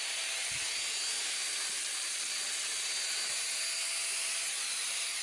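Euroflex Monster handheld vacuum switched on, its motor spinning up in a split second to a steady high whine over a loud rush of air, running without its filter.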